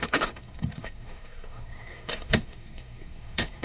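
A few scattered light clicks and taps of hands on a MISTI stamping platform's clear acrylic door and stamp as the stamp is pressed and the door lifted, with one sharper click about two and a half seconds in.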